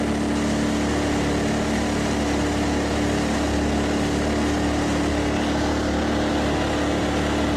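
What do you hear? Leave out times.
The Subaru KX21 single-cylinder engine of a Mokai jet boat running steadily at full throttle, about 4380 RPM, while the boat is under way.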